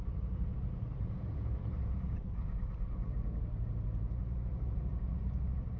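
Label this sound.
truck engine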